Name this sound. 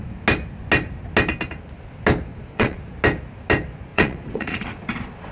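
hammer on anvil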